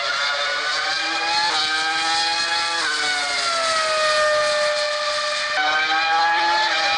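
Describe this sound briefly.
Formula 1 car's engine running hard and loud, its pitch gliding and jumping abruptly several times as it changes gear.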